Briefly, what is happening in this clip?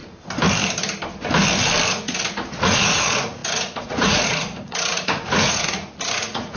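Dnepr MT-16 flat-twin engine being kick-started again and again. There are about seven kicks, each turning the engine over in a short mechanical burst, and it does not catch and run.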